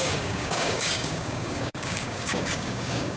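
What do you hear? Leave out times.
A knife cutting a large Spanish mackerel into steaks on a plastic cutting board: a few sharp knocks and clatters of the blade and fish against the board.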